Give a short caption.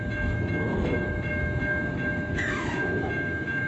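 Intermodal freight train's container and tank-container wagons rolling steadily past at close range, a continuous rumble of wheels on rail over a steady high-pitched ringing.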